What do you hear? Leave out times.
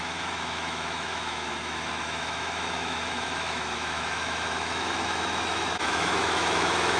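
Kubota M6040 tractor's four-cylinder diesel engine running under load as it drives a rear rotary tiller through the soil.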